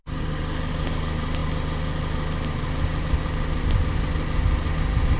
Sound effects > Other mechanisms, engines, machines
clip auto (22)
Auto, Avensis, Toyota